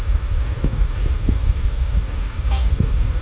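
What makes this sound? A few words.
inflatable toy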